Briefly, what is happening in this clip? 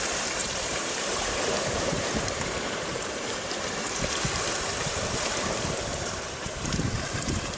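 Shallow seawater sloshing and trickling around a wading swimmer.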